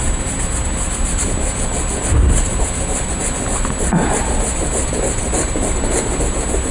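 Pencil shading on drawing paper: repeated back-and-forth strokes scratching softly, with a dull bump about two and a half seconds in.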